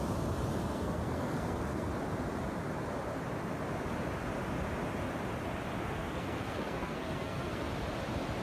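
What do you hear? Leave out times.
Ocean surf breaking and washing up a sandy beach: a steady rush of water noise that swells and eases as the waves come in.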